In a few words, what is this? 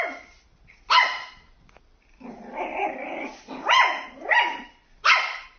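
dog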